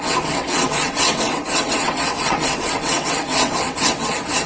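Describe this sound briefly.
Flat hand file rasping across the edge of a 5160 carbon-steel karambit blade held in a vise: about eight slow, separate strokes.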